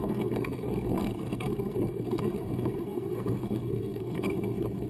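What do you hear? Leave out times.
Steady rumble and rattle of a wheelchair's wheels rolling over a dirt forest trail, heard through a camera mounted on the chair, with a constant patter of small clicks from grit and pine debris under the tyres.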